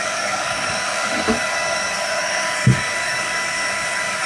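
Handheld craft heat gun blowing steadily, a hiss of air with a high motor whine, drying fresh paint on a wooden rolling pin. One dull knock a little before the three-second mark.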